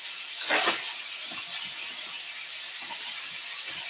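Computer keyboard typing: a string of faint key clicks, with one louder click about three-quarters of a second in, over a steady microphone hiss.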